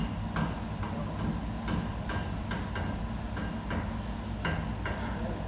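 Kitchen ambience: a steady low hum under irregular light clicks and knocks, about two a second, from utensils being handled at a work counter.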